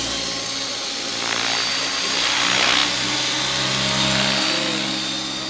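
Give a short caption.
450-size scale RC helicopter (Cobra body) in flight: its electric motor and main rotor run with a steady whine and rotor whoosh.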